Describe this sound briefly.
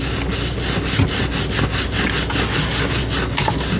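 Chewing of a crisp mouthful of dried roasted seaweed.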